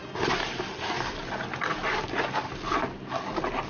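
Plastic wrapping and cardboard packaging rustling and crinkling as a boxed clock radio is pulled out and unpacked, with a few sharp clicks and scrapes.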